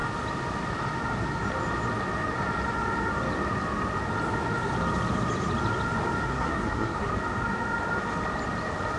Poznan, Strzeszyn district, Strzeszynskie lake - at the pier
ambience at the pier at Strzeszynskie Lake. gentle swish of the nearby rushes. some strange clicking sounds coming from the rushes as well. ambulance on an nearby road where there is rather heavy traffic normally. racing train sounds are also common in this place as one of the main train tracks leading out of Poznan towards western north is on the other side of the lake. planes taking of as the Poznan airport is also not far away. pages of a book turned by the wind. (sony d50)